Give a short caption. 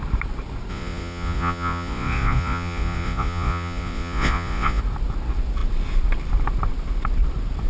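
Scattered scrapes and knocks of a climber scrambling over rock in ski boots.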